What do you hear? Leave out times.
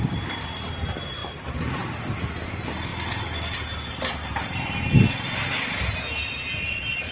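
Bajaj CT 110's single-cylinder four-stroke engine running at low speed while the converted three-wheeler is driven, with several brief surges of throttle.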